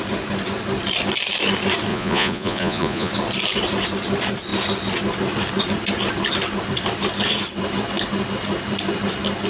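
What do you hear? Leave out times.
Close-up handling of crisp, hollow pani puri shells: scattered light crackles and taps, with a few louder crunchy clicks.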